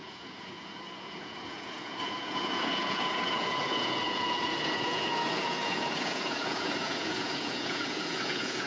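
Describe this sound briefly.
Long-hood diesel locomotive hauling a freight train past at close range: engine and wagons running over the rails with rapid clicking of wheels on rail joints.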